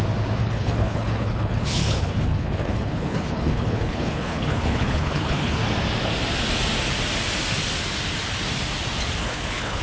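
City street traffic with a large vehicle's engine running close by, a steady low hum. A short hiss about one and a half seconds in, like air brakes releasing, and a rising hiss of traffic noise from about halfway on.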